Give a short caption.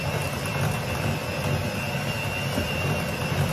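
Electric hand mixer running steadily, its beaters whisking batter in a glass bowl, with a steady high motor whine over the churning.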